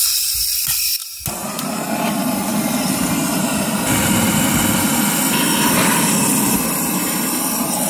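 A handheld charcoal lighter aimed at charcoal briquettes to light them: a click about half a second in, then a steady rushing noise of flame or hot air that runs on for several seconds.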